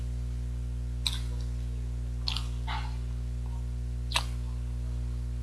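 Small sharp mouth clicks and smacks from biting and chewing a soft steamed rice cake (baekseolgi), about six spread over a few seconds, over a steady low electrical hum.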